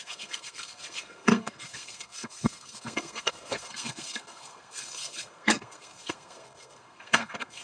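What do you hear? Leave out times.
Rusty cast-iron bench vise parts being scrubbed by hand in a wet plastic tub.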